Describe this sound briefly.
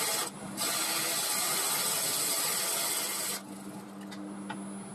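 Turning tool cutting the outside of a spinning mulberry bowl blank on a wood lathe: a steady cutting hiss of wood being sheared, broken by several short pauses, one of them longer, as the tool comes off the wood. In those gaps the lathe's steady motor hum is heard.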